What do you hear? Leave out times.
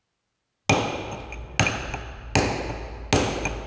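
Club hammer striking a steel chisel on granite.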